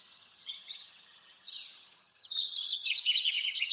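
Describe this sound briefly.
Songbird singing.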